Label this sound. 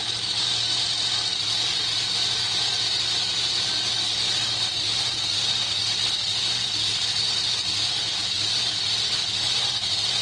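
dragster engine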